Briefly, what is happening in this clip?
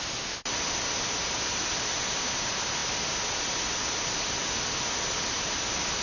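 Steady hiss of Behringer WING and S32 microphone preamp self-noise, boosted 80 dB above the recorded level.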